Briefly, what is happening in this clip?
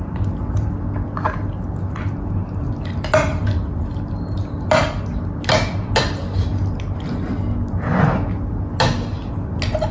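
Spoons clinking against plates and a glass serving dish, about a dozen sharp, irregular clinks, as pork and vegetables are scooped out of sour soup.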